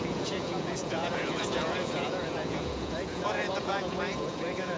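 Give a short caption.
Onboard sound of an AC75 foiling racing yacht at speed: a steady rush of wind and water with a continuous humming tone, and crew voices talking over it.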